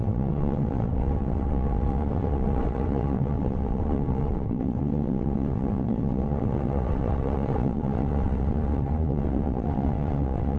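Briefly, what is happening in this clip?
Shin-Keisei 8900 series electric commuter train, renewed with Mitsubishi IGBT VVVF control, heard from inside the car while running between stations: a steady, loud rumble of wheels on rail with a faint steady high tone above it.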